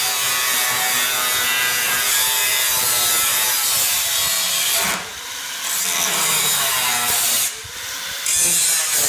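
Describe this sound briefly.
Corded angle grinder with a cutoff disc cutting through a steel tank, a loud, continuous grind whose pitch shifts with the load.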